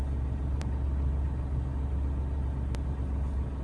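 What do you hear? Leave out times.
A car engine running steadily, heard as a low rumble, with four faint ticks spread through it.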